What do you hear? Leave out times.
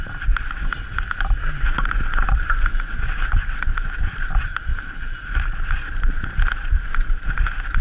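Mountain bike ridden fast down a rough trail: a steady high buzz over a constant rumble with many small knocks and rattles from the bike over the ground, and wind on the microphone.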